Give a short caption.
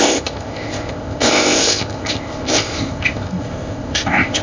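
A person slurping cold spicy noodles: about four short, noisy slurps.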